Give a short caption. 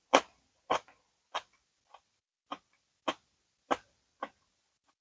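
A person chewing food with the mouth closed, close to a clip-on microphone.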